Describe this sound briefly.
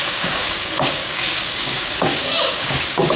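Stir-fry of shrimp, chicken and egg sizzling in a frying pan with a steady hiss.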